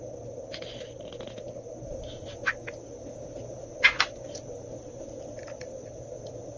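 Light clicks and crackles as small add-ins, flower-shaped sequins and a glittery piece, are handled and dropped onto glossy slime in a tray, over a faint steady hum. The sharpest click comes a little past halfway.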